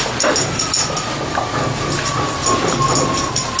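A hand-held duster wiping a whiteboard in quick repeated strokes, each stroke a short rubbing squeak. Under the strokes runs a faint thin whine that slowly falls in pitch.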